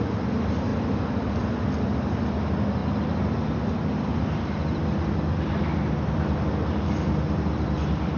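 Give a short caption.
Motor vehicle running on the road: a steady engine hum under road noise, with a few faint clicks.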